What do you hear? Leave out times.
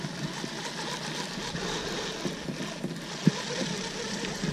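Baitcasting reel cranked steadily to retrieve a lure, giving a fine, even mechanical whir from its gears.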